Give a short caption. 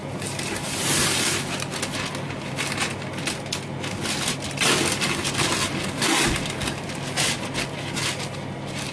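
Sheet of wax paper crinkling and rustling as it is handled and pressed into place, with scattered small ticks.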